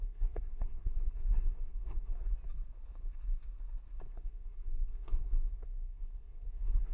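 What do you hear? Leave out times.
Bicycle-mounted camera rattling and knocking as the bike jolts over a rough dirt path.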